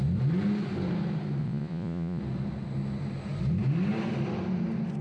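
BMW Z4 3.0i straight-six with its rear silencer deleted, revved while stationary in neutral, the exhaust note sweeping up in pitch twice, shortly after the start and again about three and a half seconds in. Heard in an enclosed car park.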